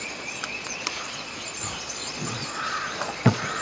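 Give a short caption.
Open-meadow ambience: a steady insect drone with small bird chirps, broken by a few short knocks and thuds.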